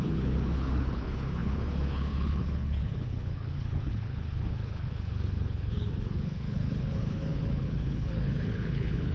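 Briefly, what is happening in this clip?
Ride noise from a motorbike moving at about 28 km/h through city traffic: a steady low rumble of wind and road on the microphone over the bike's engine and the surrounding traffic.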